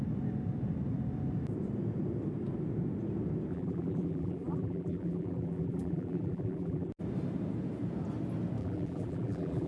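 Steady engine and airflow noise of a Boeing 787 airliner's Rolls-Royce Trent 1000 jet engines, heard from inside the cabin in flight. The sound cuts out for an instant about six and a half seconds in.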